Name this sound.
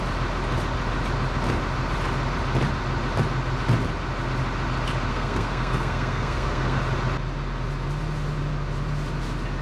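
tractor engine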